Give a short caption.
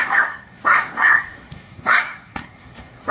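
A dog barking repeatedly.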